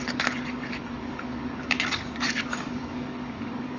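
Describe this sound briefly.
Small clicks and light taps of wires and connectors being handled on a fluorescent lamp assembly, a few scattered knocks rather than a steady sound, over a faint steady low hum.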